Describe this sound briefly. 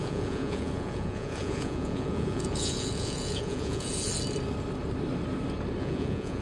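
Steady low rumble of the boat's engine idling.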